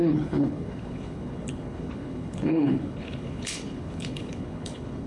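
Eating snow crab legs close to the microphone: chewing, with small clicks of crab shell and one sharp crack a little before three and a half seconds in. Two brief voice sounds come in, one near the start and one about two and a half seconds in.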